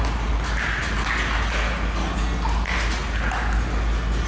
Dripping roof, Derelict games hall, Spreepark
Drips falling onto stone, metal and wood in the derelict games hall. Derelict former East Berlin fun fair now abandoned, overgrown and completely surreal.
Berlin, Germany